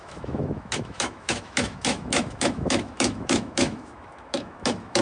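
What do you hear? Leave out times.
Hammer tapping a small piece of sheet steel against a car's windshield pillar to shape the patch to the pillar's contour.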